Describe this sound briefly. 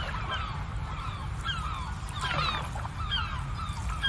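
A large flock of birds calling continuously: many short, overlapping calls at once, over a steady low rumble.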